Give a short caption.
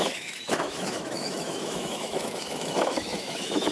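Electric RC monster trucks racing over dirt: motors and gearboxes whining, rising and falling with the throttle, over the crunch of tyres on loose dirt, with a few sharp thumps as they land off the ramps.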